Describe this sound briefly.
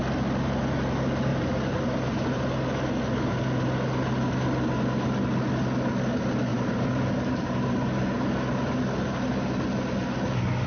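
KANEKO hammer-knife crawler mower running steadily under load, its engine and front hammer-knife rotor working through dense weeds.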